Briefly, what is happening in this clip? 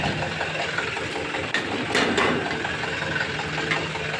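A small box truck's engine idling steadily.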